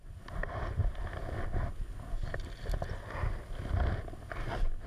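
Wind rumbling and buffeting on the microphone over water noise, with scattered sharp clicks and knocks.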